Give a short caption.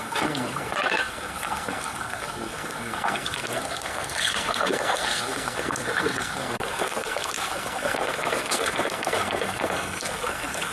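Shallow stream trickling steadily, with many short sharp snaps as crisp water spinach stems are broken by hand.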